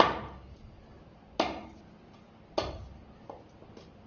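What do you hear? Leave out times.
Tongkat ali root, still fresh and wet, being chopped by hand with a blade.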